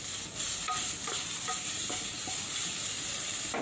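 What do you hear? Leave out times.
Pork belly, shiitake mushrooms and shallots sizzling in a wok as they are stir-fried, with a wooden spatula scraping and knocking against the pan about half a dozen times.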